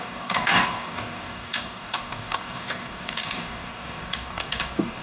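Irregular small clicks and taps of a Phillips screwdriver and metal parts as a screw is driven into an HID ballast's metal mounting bracket, with a sharper clack about a second in and little clusters of ticks later on.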